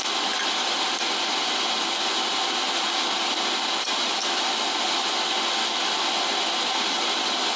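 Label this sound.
metal clinks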